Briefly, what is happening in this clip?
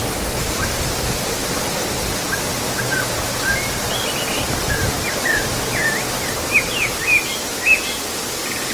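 Many short bird chirps, scattered and irregular, over a steady rushing hiss of flowing stream water.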